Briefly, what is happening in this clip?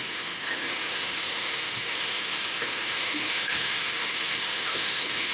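Diced vegetables, onions and tomato paste sizzling in hot fat in a roasting pan as the tomato paste is roasted with them.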